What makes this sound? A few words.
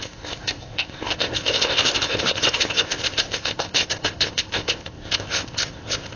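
ratchet wrench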